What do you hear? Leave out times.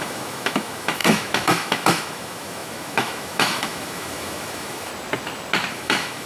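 Hand tools working wood in a pine log being carved into a dugout canoe.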